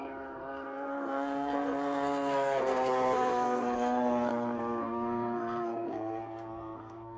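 Radio-controlled model airplane's engine running steadily in flight, growing louder as it passes closest around the middle, then fading as it flies away.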